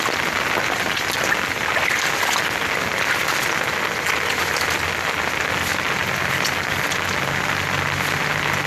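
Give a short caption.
Steady rain falling on grass and a standing puddle, an even hiss with scattered ticks of single drops.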